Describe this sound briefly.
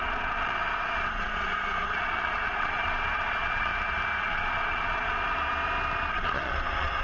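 Repco 830 V8 of a 1969 Brabham BT31 racing car at full throttle, heard onboard.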